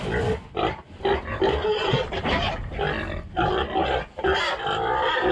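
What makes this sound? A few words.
pig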